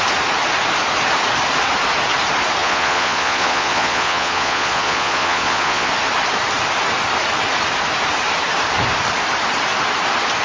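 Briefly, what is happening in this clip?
Heavy rain falling steadily.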